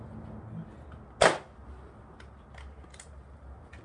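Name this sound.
air rifle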